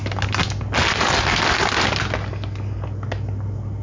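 Plastic bag of frozen chicken bites crinkling as it is handled and turned over. A few light crackles come first, then a dense, loud crinkle lasting about a second and a half from just over half a second in, then a few soft clicks.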